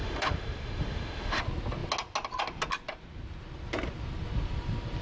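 Sharp metallic clicks and clinks of bolts and hand tools being handled at a car's transmission mount, scattered singly with a quick cluster of several in the middle, over a steady low rumble.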